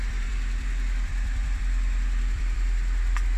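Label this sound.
car engine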